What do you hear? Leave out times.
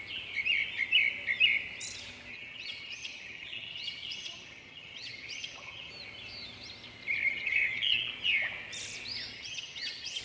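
Songbirds chirping and whistling.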